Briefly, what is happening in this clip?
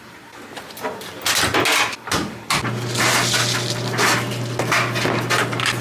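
Laundry being loaded into a top-loading washer.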